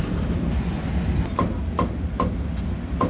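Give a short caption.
A cleaver chopping roasted pork on a wooden chopping block.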